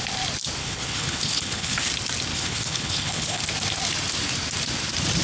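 Wet mud being pressed and smoothed by hand into a stove wall: faint scattered wet clicks and pats, with one sharper click about half a second in.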